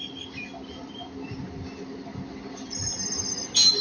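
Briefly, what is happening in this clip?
Birds chirping over the steady low rumble of an approaching express train hauled by an electric locomotive.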